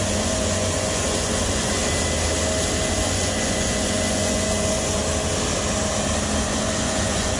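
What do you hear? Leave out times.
Claas Lexion 5500 combine harvester running under load while cutting tic beans: a steady low engine drone with a few constant tones above it and a hiss of crop and machinery noise.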